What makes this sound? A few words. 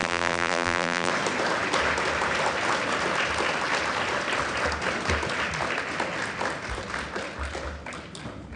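audience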